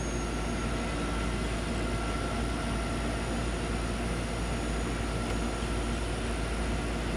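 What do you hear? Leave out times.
A heavy rotator tow truck's diesel engine running steadily, an even drone that does not change.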